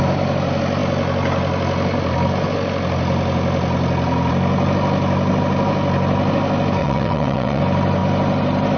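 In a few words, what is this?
backhoe loader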